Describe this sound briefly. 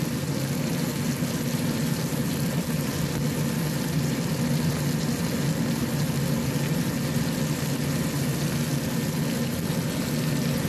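Cod steak frying in oil in a nonstick pan: steady sizzling over a steady low hum.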